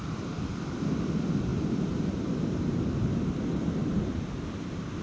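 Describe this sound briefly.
Ocean surf breaking on a sandy beach: a continuous wash that swells and eases with each wave.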